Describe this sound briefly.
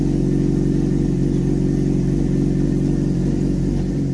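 Suzuki GSX-R 600 K9's inline-four engine idling steadily.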